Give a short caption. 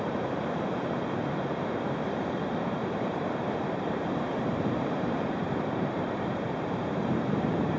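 Pacific Ocean surf breaking on a sandy beach.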